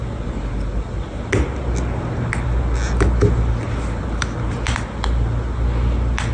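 Light, sharp clicks and taps of hard artificial nail tips and small nail tools, about ten of them at irregular intervals, over a faint low hum.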